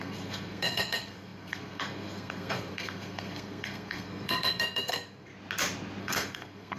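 A utensil scraping and tapping butter out of a measuring cup over a glass mixing bowl, clinking against the bowl in two quick runs of ringing clinks, about half a second in and about four and a half seconds in, with scattered clicks between.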